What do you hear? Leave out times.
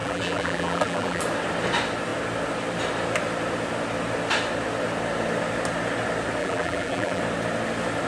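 Steady hum of workshop machinery with a few light clicks scattered through it as the tailstock is adjusted.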